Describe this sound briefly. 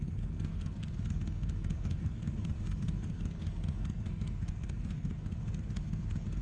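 Car engine running at a steady low rumble under the bonnet-mounted microphone, idling in slow traffic.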